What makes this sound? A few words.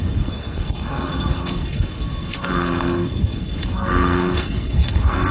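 bullfrog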